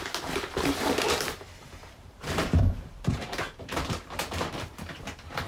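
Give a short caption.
Items being handled and rummaged in a box: rapid rustling and clicking, a short lull.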